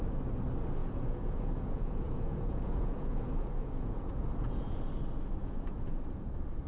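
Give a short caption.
Steady low rumble of a car driving on a city road, heard from inside the cabin: tyre and engine noise at a constant speed.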